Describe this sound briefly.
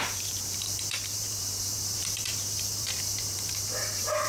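Plastic and wooden toy tool pieces clicking and clattering as they are handled and fitted together, in scattered groups of sharp clicks.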